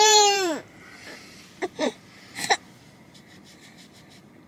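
A toddler lets out one short wail that falls in pitch while being given liquid antibiotic by oral syringe. Three brief sounds from her follow over the next two seconds, then the quiet hum of the car interior.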